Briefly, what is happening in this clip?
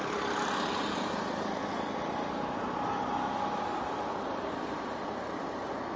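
Motor scooter riding through city traffic, its engine running under steady road and wind noise, with other vehicles' horns tooting now and then.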